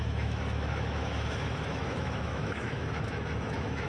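Steady low drone of a truck's diesel engine with tyre and road noise, heard from inside the cab while cruising on a highway.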